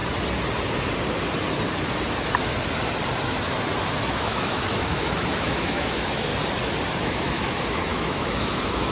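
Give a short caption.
A mountain creek rushing over rocks, a steady, even hiss of white water.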